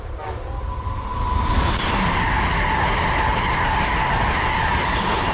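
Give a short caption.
A train passing close by: loud rail noise with a steady high-pitched whine over a low rumble.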